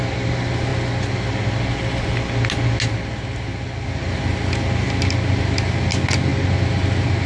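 Two pairs of sharp clicks, one about two and a half seconds in and one about six seconds in, over a steady low hum.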